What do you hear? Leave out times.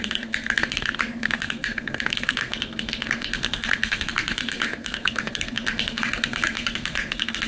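Gray Studio Think6.5 v2 mechanical keyboard with lubed and filmed Alpaca linear switches on an FR4 plate and GMK keycaps, typed on continuously in quick, dense keystrokes with a few short pauses. A faint steady hum runs underneath.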